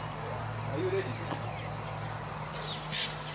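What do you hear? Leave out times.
Steady high-pitched insect trilling, like crickets or cicadas, with a few short chirps over it.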